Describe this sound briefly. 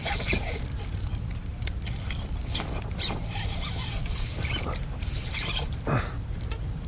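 Spinning fishing reel being cranked against a hooked fish, its gears giving a ratcheting mechanical whir in uneven spurts, over a steady low rumble.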